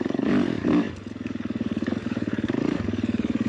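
Kawasaki motocross bike's engine running with an even, rapid pulse, with two short louder bursts of throttle about half a second in, followed by a brief easing off.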